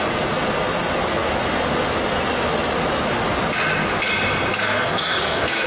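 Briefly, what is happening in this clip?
Clusters of sharp metal-on-metal clinks and taps, some with a brief ring, as a stamping die is handled and fastened in a vertical hydraulic press, over a steady mechanical hum.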